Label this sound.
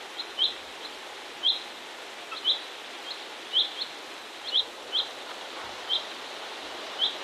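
bird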